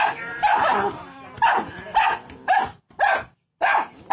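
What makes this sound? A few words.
dog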